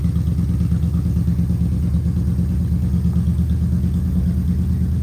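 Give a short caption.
2015 Yamaha Bolt R-Spec's air-cooled V-twin idling steadily.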